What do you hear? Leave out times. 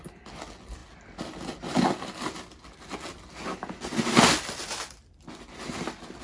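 Plastic packaging crinkling and rustling in several bursts as wrapped items are handled and pulled out from inside a leather handbag.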